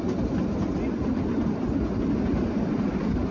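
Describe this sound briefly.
Kalka–Shimla narrow-gauge toy train running along the track: a steady rumble of the moving train, with wheels clicking over rail joints.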